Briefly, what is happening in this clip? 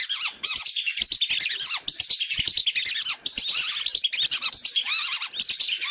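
Whistling ducks' shrill whistled calls in rapid, overlapping runs like a flock chattering.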